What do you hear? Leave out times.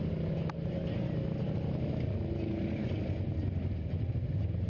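ATV engine running steadily as the machine wades through river water.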